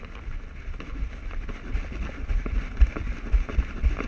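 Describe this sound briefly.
Husky–shepherd mix trotting over desert ground, heard through a camera strapped to its back: a steady rhythm of low thumps from its stride jolting the mount, over a constant rushing hiss.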